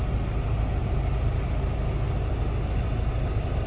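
Steady low rumble of a pickup truck driving on a dirt track, heard inside the cab: engine and tyre noise from the rough road surface.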